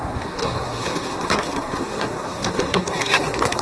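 Handling noise from a handheld camera on the move: a quiet steady background hiss with a few scattered soft clicks and taps.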